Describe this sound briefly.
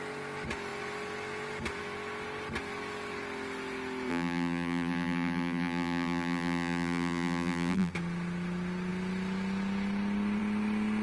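Car engine revving hard during a burnout, its wheels spinning in clouds of tyre smoke.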